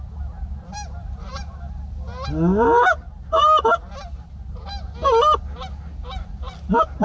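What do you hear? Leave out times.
Canada goose calls blown by hunters: short honks and clucks that start low and rise, in quick runs of two to six notes with pauses between the runs.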